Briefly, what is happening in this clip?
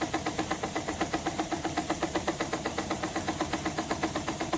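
Small model steam engine built from a KLG spark plug, running on compressed air.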